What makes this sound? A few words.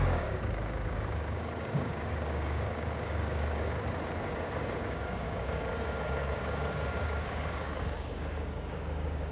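diesel engine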